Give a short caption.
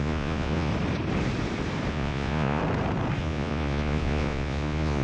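Wind rushing over the microphone at riding speed, with the Yamaha Exciter 150's single-cylinder four-stroke engine running steadily underneath.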